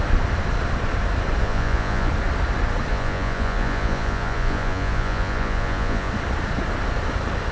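Steady outdoor rushing noise with a low rumble and no distinct events.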